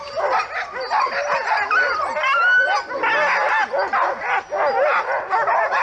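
A chorus of sled dogs barking and yelping at once, with a few drawn-out whines about halfway through, as the dogs are being harnessed to the gangline.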